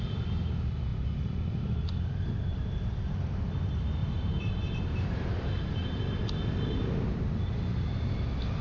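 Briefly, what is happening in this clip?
Steady wind rumble on the microphone of a camera mounted on a bicycle riding at about 20 km/h, with road and traffic noise underneath.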